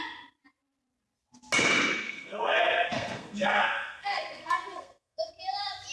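A single sharp crack about two seconds in: a youth baseball bat hitting a ball. Children's voices follow it.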